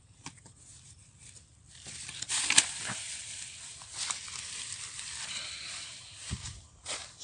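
Dry rice stalks and straw rustling and crackling as they are pushed aside and trodden through, in uneven bursts starting about two seconds in.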